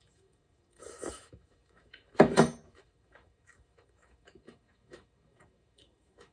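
Eating cold noodles: a short slurp about half a second in and a louder slurp near the middle, followed by quiet chewing with small mouth clicks.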